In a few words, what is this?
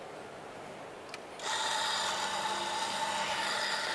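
coffee grinder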